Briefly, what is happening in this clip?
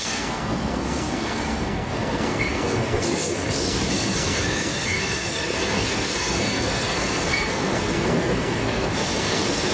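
A diesel-hauled freight train approaches with its engines running.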